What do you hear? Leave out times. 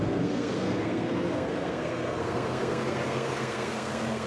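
A pack of factory stock dirt-track race cars racing, their engines running together in a steady loud drone whose pitch rises and falls as the cars pass.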